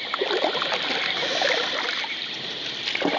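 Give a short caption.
Canoe paddle strokes in river water: repeated dips and swishes.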